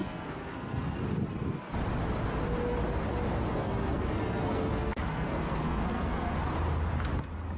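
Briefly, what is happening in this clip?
Street traffic noise.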